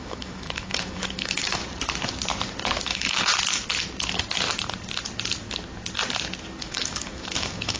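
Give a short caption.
Silver foil wrapper of a small chocolate bar crinkling as fingers peel it open.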